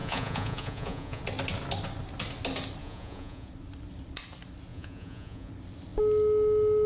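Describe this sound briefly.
Telephone ringback tone heard by a caller waiting for an answer.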